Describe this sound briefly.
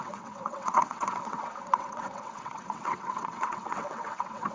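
Wind buffeting the microphone and water rushing and splashing along the hull of a small sailboat heeled over in strong wind and waves.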